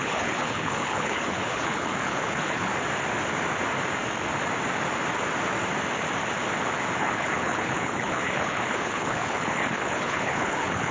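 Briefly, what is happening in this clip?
Steady, loud running noise of a ship's MAN B&W auxiliary diesel generator engine filling the engine room, running during a performance test.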